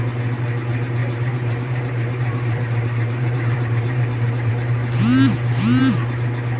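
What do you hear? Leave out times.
LPG gas stove burner running on a low flame under a covered aluminium rice pot, a steady low hum that does not change.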